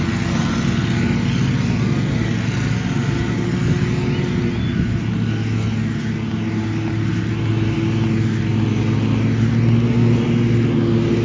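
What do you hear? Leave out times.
DJI Mavic quadcopter's propellers buzzing steadily at close range, a continuous hum with a steady pitch.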